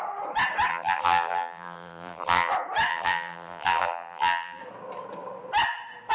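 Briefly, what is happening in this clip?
Shih Tzus barking.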